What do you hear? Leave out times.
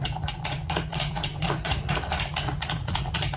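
Quick, light clicking and ticking of a precision screwdriver turning a screw into the plastic bottom case of a Dell Inspiron 15 5567 laptop.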